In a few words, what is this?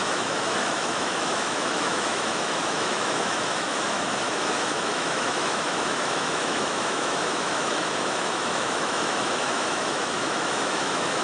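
rushing water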